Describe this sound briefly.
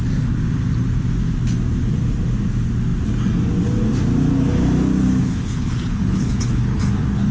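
Steady low rumble of road traffic, with a few faint short clicks.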